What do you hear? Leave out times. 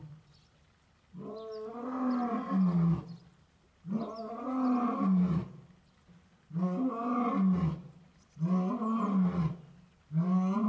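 Lion roaring in a full bout. The first few calls are long and drawn out.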